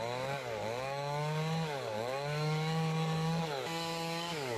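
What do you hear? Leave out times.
Two-stroke chainsaw cutting through timber, the engine held at high revs and dipping sharply many times before picking up again.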